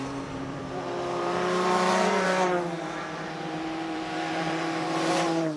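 Motorcycles riding past in turn, each engine holding a steady note that swells and then drops in pitch as it goes by. There are three pass-bys, a couple of seconds apart.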